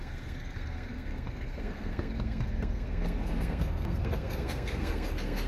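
Low engine rumble of a passing motor vehicle, swelling about two seconds in, with a run of light rapid ticking in the middle.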